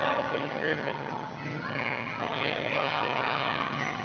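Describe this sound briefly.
Voices calling and shouting in a large indoor soccer hall, with a few sharp thuds of the ball being kicked on the turf.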